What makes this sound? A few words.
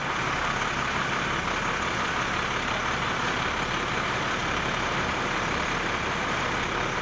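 fire engine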